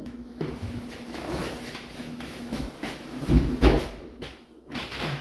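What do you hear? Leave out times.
A heavy fabric couch being pushed through a doorway and dragged across a wooden floor: rubbing and scraping.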